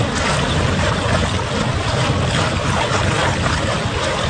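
Outdoor waterfront ambience: wind buffeting the microphone over a steady low rumble, with no distinct events.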